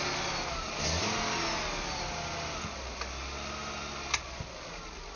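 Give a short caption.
A vehicle engine running with its pitch slowly rising and falling, fading gradually.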